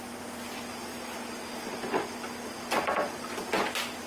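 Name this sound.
power tool battery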